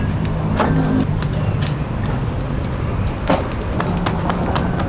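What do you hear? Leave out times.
Bread dough being patted and slapped between a baker's hands, a few short irregular slaps over a steady background hiss.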